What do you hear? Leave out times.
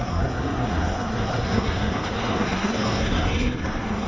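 1/10 scale Rochobby Mashigan RC crawler driving through a shallow puddle: the electric motor and drivetrain whine, changing pitch with the throttle, over water splashing and sloshing around the tyres.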